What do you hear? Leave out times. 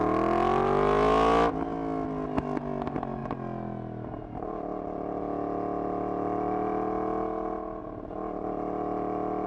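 Yamaha MT-10's crossplane inline-four through a decat full exhaust system.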